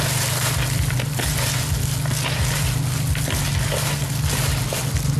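Hands mixing small whole fish with shredded turmeric leaves in a plastic basin: a steady, wet rustle dotted with small clicks.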